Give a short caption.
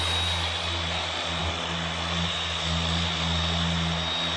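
Electric angle grinder with an 80-grit sanding disc running steadily, sanding down cured Bondo body filler on a cracked dash pad. A low motor hum and a steady high whine sit over the hiss of the abrasive on the filler.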